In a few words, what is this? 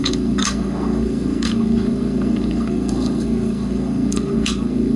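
pistol parts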